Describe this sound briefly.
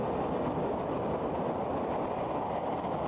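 A Chicago CTA Red Line rapid transit train passing at speed on the express track, a loud, steady noise of wheels on rails with no speech.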